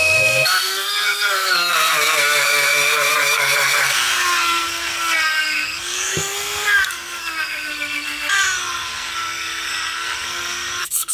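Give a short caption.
Squeaking of a twisted-wire brass brush worked through a hole in a brass bayonet grip, with pitch rising and falling as it moves.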